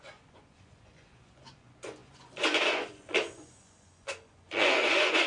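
Wisconsin THD two-cylinder air-cooled engine running with a faint low hum, broken by several loud rasping, hissing bursts; the longest lasts about a second near the end. One cylinder is dead from a burnt exhaust valve, and this engine is cold-starting after about twenty years.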